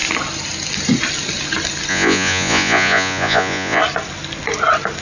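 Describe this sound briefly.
Sliced shallots and garlic sizzling in hot oil in a nonstick pan, the hiss fading gradually, with scattered sharp clicks and taps.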